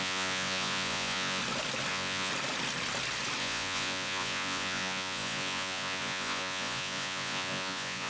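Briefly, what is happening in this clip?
The Blue River, a mountain river, rushing over rocks in white water.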